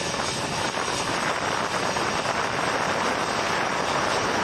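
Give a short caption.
Steady, loud jet-aircraft engine noise, a continuous roar without pauses.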